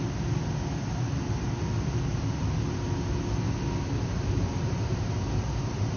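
Steady mechanical roar with a faint low hum from a fired maple sap evaporator boiling sap down to syrup.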